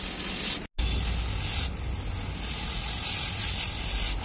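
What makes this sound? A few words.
cutting torch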